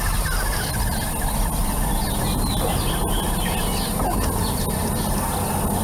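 Birds chirping in short repeated calls over a steady low rumble.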